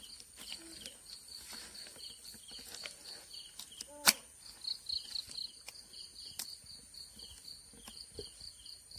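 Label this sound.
dough mixing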